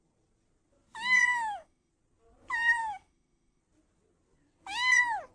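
Cat meowing: three separate meows, each rising then falling in pitch.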